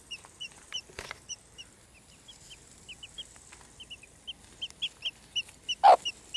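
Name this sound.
chicken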